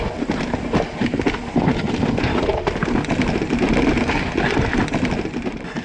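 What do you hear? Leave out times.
Mountain bike riding down a rough dirt trail: knobbly tyres rolling and skidding on dirt, with the chain and frame rattling over bumps and roots.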